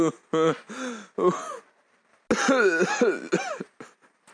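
A voice coughing and clearing its throat in short bursts, with a brief pause about one and a half seconds in.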